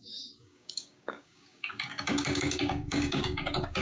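Computer keyboard keys typed in a quick run starting about two seconds in, after a couple of single clicks: a number being keyed into a calculator.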